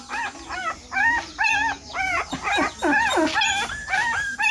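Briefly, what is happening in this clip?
Newborn puppies crying.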